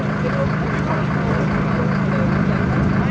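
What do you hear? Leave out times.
An engine running steadily with a low, even hum.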